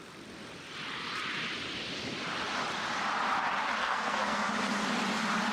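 Lockheed C-130 Hercules four-engine turboprop on its landing roll, its propeller roar swelling about a second in and growing louder, with a steady low hum coming in about four seconds in.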